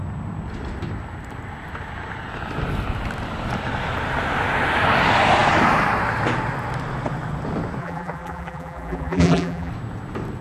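A vehicle passing by, its noise swelling to a peak about five and a half seconds in and then fading away. A brief sharp knock comes near the end, and just before the end a steady low engine hum starts up.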